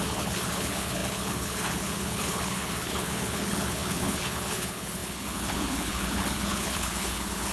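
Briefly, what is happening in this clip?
RNLI lifeboat launch tractor's engine running as it moves the lifeboat and its trailer, under a steady hiss.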